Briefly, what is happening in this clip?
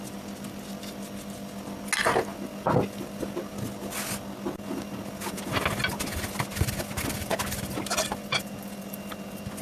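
Scattered light clicks and taps of a utensil against a saucepan and plate as melted fat is spread over a rolled sheet of dough.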